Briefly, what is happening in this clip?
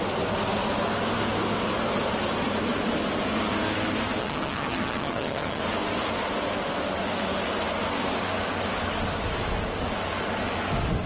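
A twin-engine turboprop plane's engines and propellers run steadily while it taxis and turns on the runway.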